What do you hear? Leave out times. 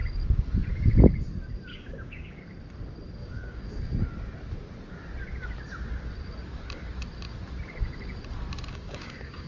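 Several birds calling around the water with short chirps and calls scattered throughout, over the low rumble of wind on the microphone.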